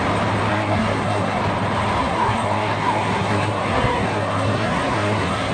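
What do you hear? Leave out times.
Large turbine helicopter running on the ground with its main rotor turning before lift-off: loud, steady turbine and rotor noise.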